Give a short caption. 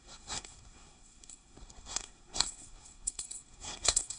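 Small hand file rasping in short back-and-forth strokes across the steel shackle of a 700-clone cross-lock padlock, with the keys hanging in the lock jingling on their chain a few times. The file bites deep, a sign the shackle is not well hardened.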